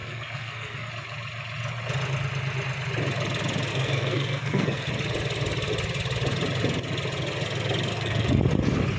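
John Deere tractor's diesel engine pulling a loaded trolley through mud. It works harder and gets louder from about one and a half seconds in.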